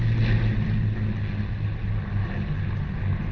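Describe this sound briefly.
Formation of propeller aircraft flying past, a steady engine drone that slowly falls in pitch as the planes pass and draw away.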